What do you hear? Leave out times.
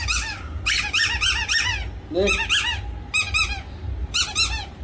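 Rapid high-pitched squeaks in about eight short bursts, each burst a quick run of chirp-like notes, with brief gaps between them.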